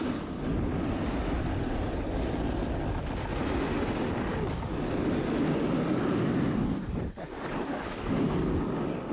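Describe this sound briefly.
Wind rushing over the camera microphone and a snowboard's edges scraping over packed, groomed snow.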